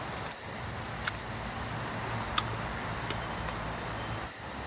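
Insects chirping in rapid, even, high-pitched pulses over a steady outdoor hiss, with a couple of faint sharp clicks.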